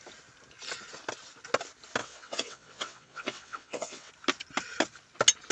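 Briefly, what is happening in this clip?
A person chewing food close to the microphone.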